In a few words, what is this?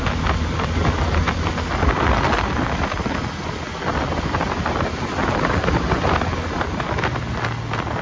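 motorcycle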